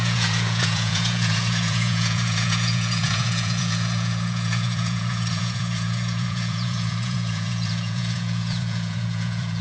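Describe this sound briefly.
Farm tractor engine running steadily under load while towing a seed drill across a tilled field, a constant low drone that fades slightly as it moves away.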